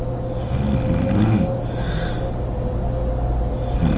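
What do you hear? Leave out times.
A sleeping woman snoring.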